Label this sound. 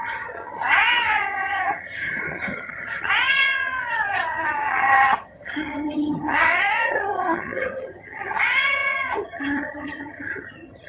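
cat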